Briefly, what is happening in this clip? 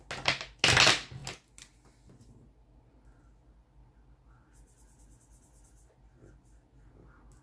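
A felt-tip marker being handled and swapped.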